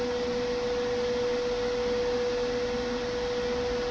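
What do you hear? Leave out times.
A steady pure tone, one unchanging pitch held throughout over faint hiss.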